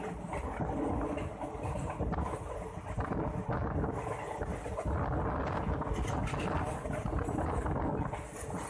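Passenger train coach running at speed: a steady, loud rumble and rattle of wheels on rails and the coach body, with wind buffeting the microphone at the open window.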